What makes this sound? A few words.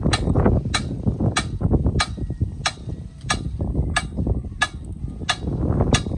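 tractor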